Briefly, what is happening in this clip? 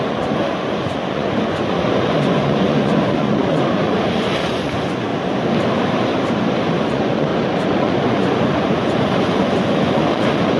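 Sea waves washing against the shore: a steady rushing that swells and eases slowly, with wind on the microphone.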